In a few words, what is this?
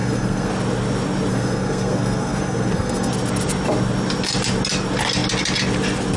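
flour sifter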